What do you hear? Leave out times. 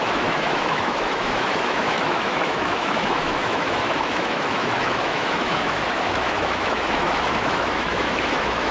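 Shallow freestone stream rushing steadily over rocks and riffles.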